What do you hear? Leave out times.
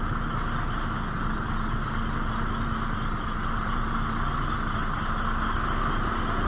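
Steady running noise of a motorcycle ridden close behind a bus: engine drone and road noise with a constant hum, and no sudden events.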